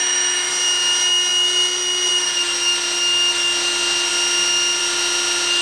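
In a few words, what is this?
belt sander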